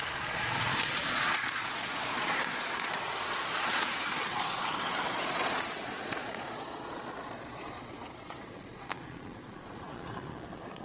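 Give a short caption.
Greenmax Kintetsu 12410 series N-gauge model train running on plastic track.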